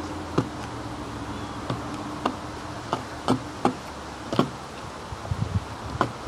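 Crow's bill pecking at peanuts on a wooden platform feeder: about ten faint, sharp taps at irregular intervals.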